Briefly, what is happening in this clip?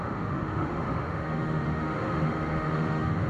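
Honda 150 cc single-cylinder four-stroke motorcycle engine running hard at a steady high speed, with wind noise rushing over the microphone.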